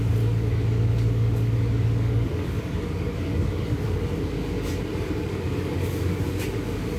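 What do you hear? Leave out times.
LiAZ-6213.65 articulated diesel city bus heard from inside the cabin while driving: a continuous low engine and road rumble that swells and eases as it pulls away and slows.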